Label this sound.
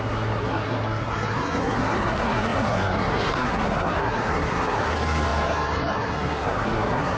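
engine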